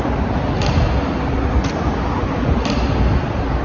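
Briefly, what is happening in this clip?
Road traffic: a steady low rumble of passing cars.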